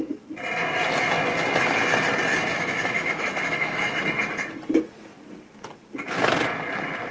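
Model railway train running on the track: the small electric motor whirs steadily with the wheels rolling on the rails. It starts about half a second in, drops away for about a second and a half, then starts up again loudly near the end.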